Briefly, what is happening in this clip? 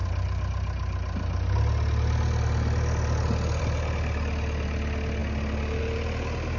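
JCB 3DX backhoe loader's diesel engine running with a steady low drone.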